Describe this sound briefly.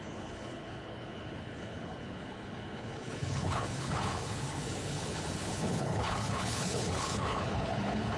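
JR East E233-1000 series electric train pulling out and accelerating past, with wheels knocking over rail joints.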